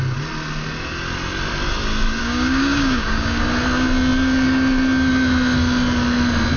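Motorcycle engine under way: its note rises about two seconds in, dips briefly, then holds steady at cruising revs. Wind rushes over the helmet-mounted microphone throughout.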